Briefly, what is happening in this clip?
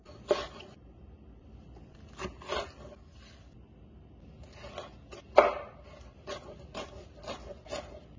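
Kitchen knife chopping vegetables on a wooden cutting board: irregular sharp knocks of the blade striking the board, singly and in short quick runs.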